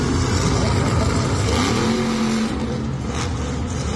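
Monster truck engine running hard and loud, revving as the truck drives and rears up onto its back wheels.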